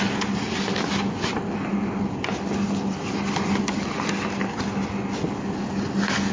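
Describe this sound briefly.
A sheet of paper being folded and creased by hand, rustling and crackling.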